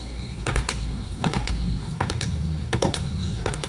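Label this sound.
hand slap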